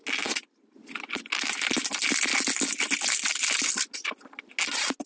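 The label wrap being peeled and torn off a Zuru Mini Brands plastic capsule ball: a short rustle, then about three seconds of dense crinkling and crackling, and a brief rustle near the end.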